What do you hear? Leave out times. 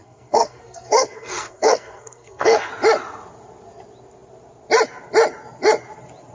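A dog barking repeatedly, in short runs of two to five barks with pauses between.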